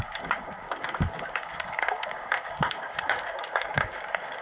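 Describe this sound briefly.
Underwater sound picked up by a submerged camera.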